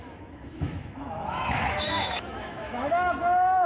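Volleyball rally sounds in a gym hall: a ball strike thuds about a second in, then players and spectators shout. A referee's whistle blows briefly about halfway through. Near the end a long, high shout is the loudest sound.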